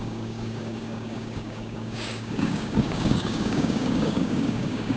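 Dog sled moving over snow: the runners scrape, and wind buffets the microphone. A steady low hum stops about two and a half seconds in, and after that the scraping gets louder and bumpier.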